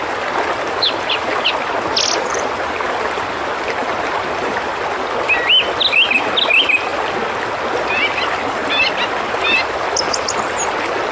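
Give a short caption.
Small birds chirping in short, high, quick groups of calls.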